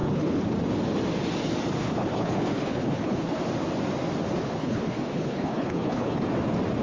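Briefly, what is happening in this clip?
Heavy ocean surf breaking and washing over lava rocks: a continuous rushing of white water that swells a few times as bigger waves come in.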